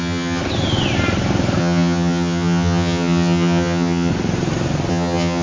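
A baby macaque gives one high squeal that falls in pitch, about half a second in, over a steady low rumble like a distant running engine.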